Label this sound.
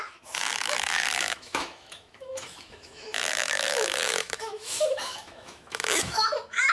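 child voice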